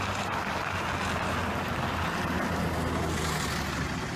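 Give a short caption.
A motor vehicle passing by.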